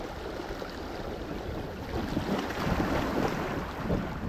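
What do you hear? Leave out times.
Small sea waves washing and splashing over shoreline rocks, with wind rumbling on the microphone.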